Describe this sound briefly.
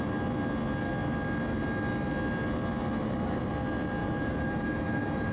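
Airbus A320's jet engines during the climb after takeoff, heard inside the cabin over the wing: a loud, steady roar with several steady high whining tones over it.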